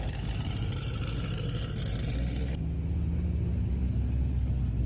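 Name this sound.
car engine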